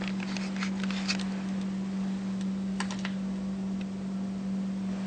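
Handling noise from a handheld camera being moved: light clicks and taps, a cluster in the first second and a couple more about three seconds in, over a steady low electrical hum.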